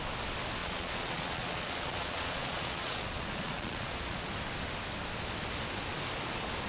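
Steady hiss of rain falling, a little brighter from about one and a half to three seconds in.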